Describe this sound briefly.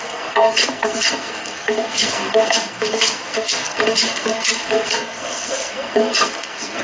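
Japanese hand plane (kanna) taking short, quick strokes across a wooden plug to shave it flush with the beam.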